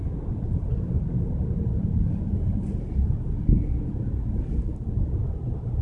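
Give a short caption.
Wind buffeting the camera microphone outdoors: a steady low rumble that rises and falls irregularly.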